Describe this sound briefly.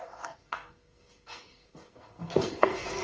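A few light clicks and knocks of small things being handled.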